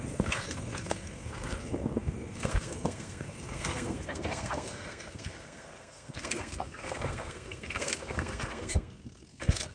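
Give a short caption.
Downhill mountain bike ride heard from a bike- or body-mounted camera: wind rushing over the microphone, tyres rolling on a dirt trail, and the bike rattling and knocking over bumps.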